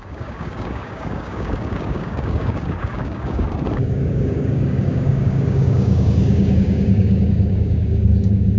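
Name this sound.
truck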